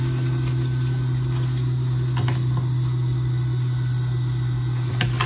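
Small scissors snipping thread ends on fabric: one short snip and, near the end, two quick snips close together, over a steady low hum.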